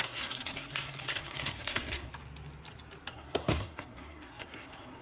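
Hand screwdriver backing out the small screw that holds a laptop-size hard drive in a metal chassis: a run of small clicks and scrapes, then a single louder knock about three and a half seconds in.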